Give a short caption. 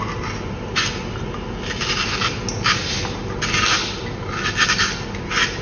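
Carrot being twisted through a hand-held stainless steel spiral slicer, its blade shaving the carrot into spirals.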